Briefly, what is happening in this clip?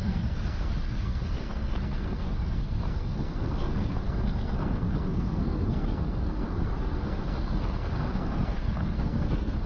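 Wind rushing over a GoPro action camera's microphone as a mountain bike rolls down a dirt forest track, a steady low rumble of wind and tyres on the rough ground.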